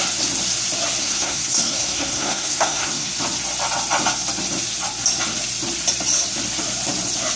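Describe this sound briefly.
Garlic and potatoes sizzling in oil in a small pan, stirred now and then, the utensil clicking against the pan a few times. The sizzle gets gradually a little quieter.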